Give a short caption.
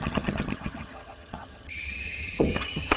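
A sleeping mastiff-type dog makes sounds in its sleep.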